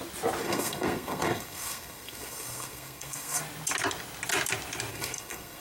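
Sharp metal clicks and clinks from a carbide-insert tool holder being handled and clamped on a mini lathe's tool post. They come in scattered groups, with a quick flurry about three and a half seconds in.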